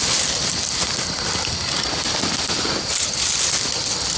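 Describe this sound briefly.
Small dry-grass tinder fire crackling faintly with scattered sharp pops, along with the rustle of dry grass stems being pushed together into it.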